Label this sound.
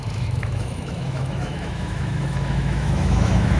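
vehicle engine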